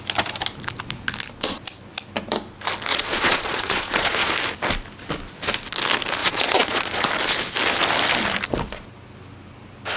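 Packaging crinkling and rustling in irregular sharp crackles as hands unwrap and handle scrunchies and hair accessories, easing off about a second before the end.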